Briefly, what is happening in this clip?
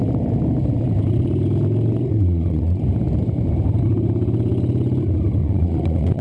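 Cruiser motorcycle engines running in slow stop-and-go traffic, the nearest one loud and steady.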